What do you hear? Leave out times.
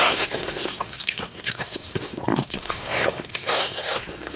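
Close-miked eating: bites into and chewing of a sesame-seed-crusted, biscuit-topped bun with a soft yellow filling, with irregular crisp crunches all the way through.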